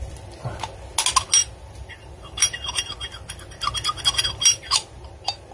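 Small brake caliper parts handled on a workbench: scattered light clicks, taps and scrapes of small hard pieces. There is a quick cluster about a second in and a denser run from about three and a half to five seconds in, the sharpest click near the end of that run.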